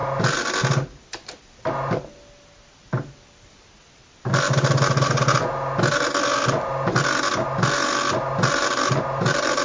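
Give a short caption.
Teletype Model 43 teleprinter printing incoming text.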